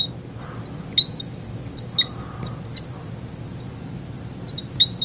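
Fluorescent marker squeaking on a glass lightboard as words are written: many short, high-pitched, irregular squeaks.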